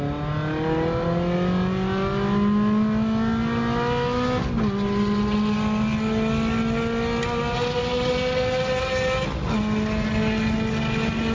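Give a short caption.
A Ferrari's engine heard from inside the car on a race track.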